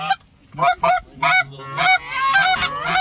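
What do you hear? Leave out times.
Flock of geese honking, many short calls overlapping one after another, with a couple of brief lulls.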